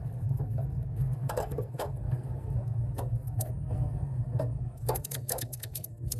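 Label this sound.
hand tool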